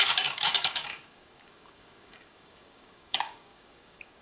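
Wire balloon whisk beating a thick vinaigrette in a stainless steel bowl: rapid clinking and scraping of the wires against the metal that stops about a second in. One light tap follows a couple of seconds later.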